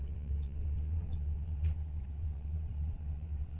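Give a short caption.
Steady low rumble of a Toyota Corolla heard from inside its cabin, with a few faint light clicks.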